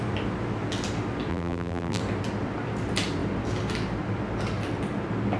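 Drinking from a thin disposable plastic water bottle: the bottle crinkles and crackles in scattered sharp clicks as it is sucked and squeezed empty.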